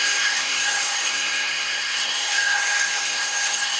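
Plunge router running at a steady high whine while its bit cuts a through slot in veneered OSB.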